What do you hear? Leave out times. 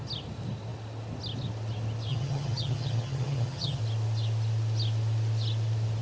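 Ospreys calling.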